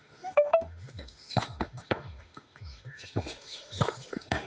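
A volleyball being struck again and again by players' hands and forearms in a passing drill: a run of sharp slaps about half a second to a second apart. Short high, squeaky sounds come in between them in the second half.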